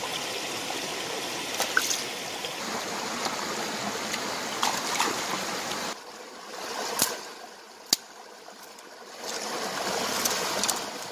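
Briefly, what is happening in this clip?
A rocky stream running over stones, a steady rush of water that drops away briefly a few times. Sharp clicks and knocks sound over it.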